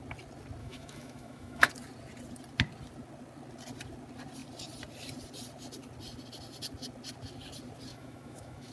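Torn strips of watercolor paper being handled and pressed down as they are glued onto a sheet: faint rubbing and light paper scraping, with two sharp clicks about two and three seconds in.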